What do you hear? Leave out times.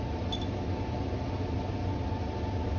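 Laminar airflow cabinet's blower running with a steady, loud hum, with a few faint clinks of steel forceps against a glass culture jar.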